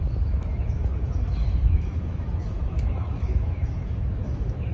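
A series of short, high chirping calls, each falling in pitch, repeating every half second or so over a steady low rumble.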